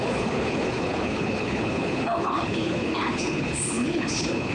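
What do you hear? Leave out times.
Tokyo Metro 18000 series subway train running, heard from inside the car: a loud, steady rumble of wheels on rail with humming tones that drift slowly up and down in pitch as the speed changes.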